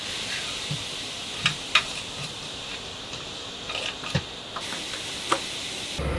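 Light metallic clicks and taps of a teaspoon against a stainless moka pot's filter basket as ground coffee is spooned in, a few sharp clicks over a soft steady hiss. Near the end a steady low hum comes in.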